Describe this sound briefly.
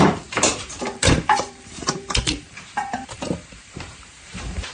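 Water sloshing and splashing as pork ribs are rubbed clean by hand in a stainless steel bowl in a sink, with a few knocks against the bowl.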